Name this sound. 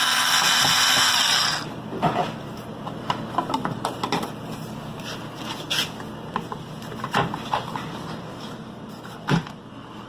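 cordless screwdriver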